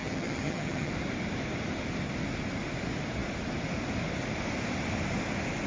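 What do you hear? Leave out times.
Surf breaking on a sandy beach: a steady wash of waves.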